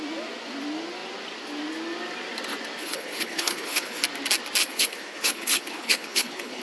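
A run of about a dozen sharp metallic clicks at a car's wheel during lug-nut work, irregularly spaced, starting about two and a half seconds in, over a steady street hum.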